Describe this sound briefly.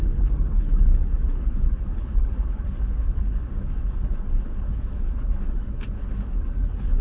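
Car driving along a road.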